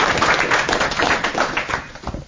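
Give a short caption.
Audience applauding.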